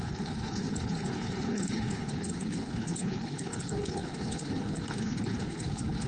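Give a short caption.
Bicycle rolling over a block-paved street: a steady low rumble with frequent small rattling clicks throughout.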